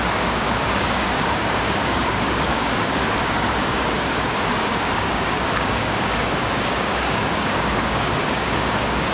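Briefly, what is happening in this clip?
Steady rush of water from a small high-mountain stream, an even noise that does not let up.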